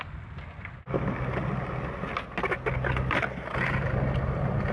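Skateboard wheels rolling on concrete, close by: a steady rumble that starts suddenly about a second in, with several sharp clacks of the board near the middle. Before that, fainter clicks of boards further off.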